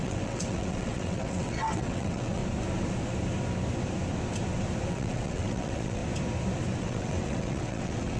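Steady low rumble of a Coaster commuter train coach in motion, heard from inside the car, with one sharp knock about one and a half seconds in and a few faint clicks.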